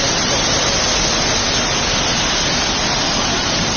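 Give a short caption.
Steady rush of Dudhsagar Falls pouring into its plunge pool, an even, hissing roar of falling water that does not change.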